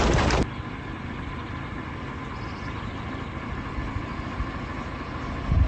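Wind buffeting the microphone, cut off abruptly under half a second in, then the steady low road rumble of the 2020 Toyota 4Runner driving, with a brief louder thump near the end.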